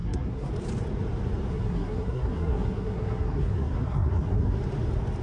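Tyre and road noise of a Tesla electric car on wet pavement, heard inside the cabin as a steady rushing hiss with a low rumble. It jumps up at the start and then grows slowly louder.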